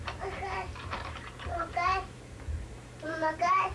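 A toddler's voice babbling and calling out in short high-pitched bursts, the loudest near the end, over a steady low hum on the tape.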